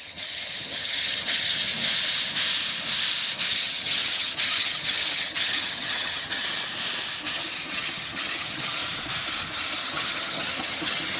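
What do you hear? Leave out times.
15-inch gauge steam locomotive 'Wroxham Broad' (Guest, 1964) moving off with its cylinder drain cocks open: a loud steady hiss of steam cut by a quick even rhythm of exhaust beats.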